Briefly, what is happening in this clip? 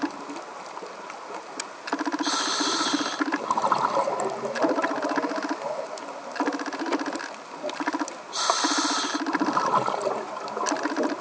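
Scuba regulator breathing heard underwater.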